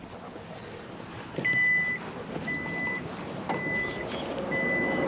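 A vehicle's reversing alarm beeping four times, about once a second, each beep a short steady high tone. A vehicle's engine hum grows near the end.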